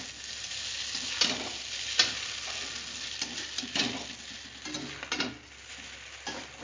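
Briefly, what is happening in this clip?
Maggi noodles sizzling as they fry in oil in a metal kadhai while a metal spatula stirs and tosses them.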